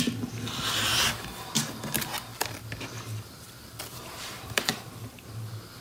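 A rotary cutter rolls through a stack of fabric along an acrylic quilting ruler, a short faint rasp about a second in, while half an inch is trimmed off the edges. A few light clicks and taps follow as the plastic ruler is lifted and shifted on the cutting mat.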